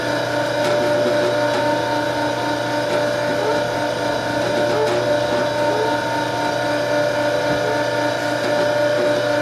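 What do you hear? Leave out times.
Steady hum of a homemade double-capstan torque amplifier running, its belt-driven metal capstans turning continuously, with a few faint ticks.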